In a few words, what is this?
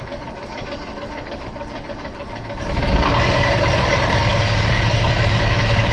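boat engine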